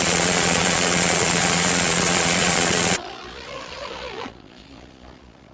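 A loud engine running steadily, cutting off abruptly about three seconds in and leaving only faint background sound.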